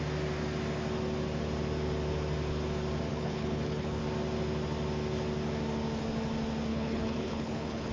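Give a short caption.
Truck-mounted 52 m concrete pump running steadily while its boom unfolds: a constant engine and hydraulic hum with several steady tones.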